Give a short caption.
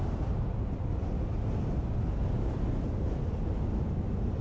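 Steady wind buffeting the microphone of a camera on a moving car, over a rumble of road and tyre noise.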